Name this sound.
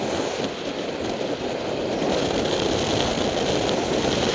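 motorcycle wind noise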